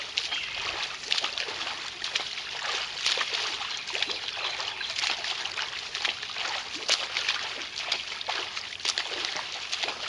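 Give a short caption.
Water splashing and churning from a swimmer's continuous strokes while swimming in place in an above-ground pool.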